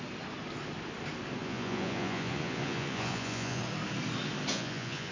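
Steady street traffic noise, with a sharp click about three-quarters of the way through.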